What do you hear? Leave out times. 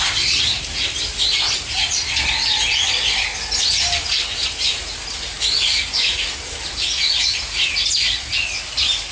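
Eurasian tree sparrows chirping at a seed feeder: many short, high chirps in quick clusters, overlapping and continuous.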